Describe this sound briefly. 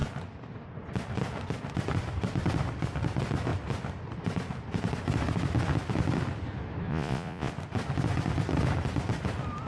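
Aerial fireworks going off in a rapid, continuous barrage.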